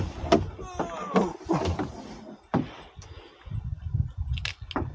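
A run of sharp knocks and clicks from handling fishing gear on a small boat, about eight in all, with a low choppy rumble through the second half.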